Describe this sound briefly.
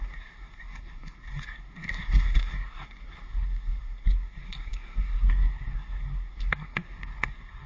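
Hardtail mountain bike riding downhill over dirt, gravel and rocks: tyres rolling on the loose surface, the bike knocking and rattling over bumps, and wind rumbling on the microphone.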